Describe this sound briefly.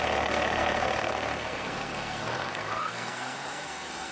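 Wood-Mizer LT50 portable band sawmill running: its engine runs steadily.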